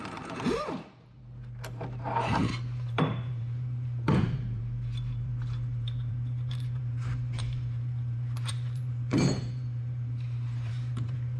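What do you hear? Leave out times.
Steel wrenches clinking and knocking against a heavy truck's suspension bracket and bolts as the torque-rod bolts are worked loose by hand, in scattered sharp hits over a steady low hum.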